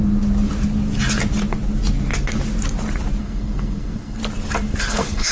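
Paper rustling and soft taps from the pages of a printed CD booklet being handled and turned, over a steady low hum.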